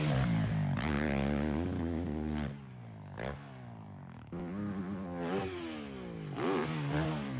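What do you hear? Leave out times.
Dirt bike engine revving up and dropping off several times, its pitch climbing and falling again and again as the rider throttles hard and lets off around the jumps.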